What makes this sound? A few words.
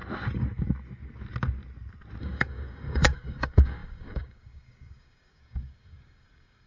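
knocking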